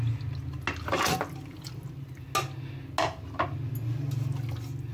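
Raw beef pieces and their juices tipped from a plate into a steel pressure cooker: a pour of liquid and about five wet thuds and clinks of meat and plate against the metal pot, over a steady low hum.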